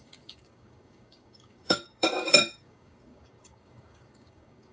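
Tableware clinking: a sharp tap about two seconds in, then a short ringing clatter lasting about half a second.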